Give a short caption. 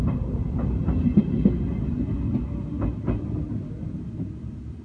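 SBB double-deck passenger train running past at close range: a steady low rumble and hum, with the wheels clacking over rail joints.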